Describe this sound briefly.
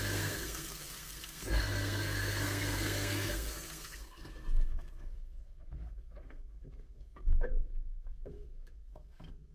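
Passenger-car toilet flushing.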